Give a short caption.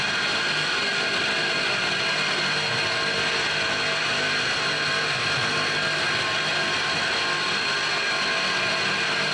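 PM-727M CNC-converted mill cutting an aluminium block.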